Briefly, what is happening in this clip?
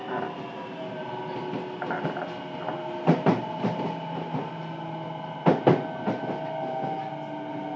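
Inside a Fukuoka City Subway 1000N-series car, the Hitachi two-level IGBT VVVF inverter and traction motors whine with several tones that slowly fall in pitch as the train slows, under braking.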